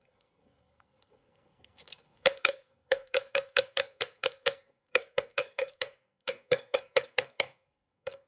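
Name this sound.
mallet tapping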